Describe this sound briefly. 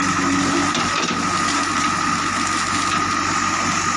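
JCB 3DX backhoe loader's diesel engine running steadily under hydraulic load as the backhoe bucket digs and lifts soil out of the pit.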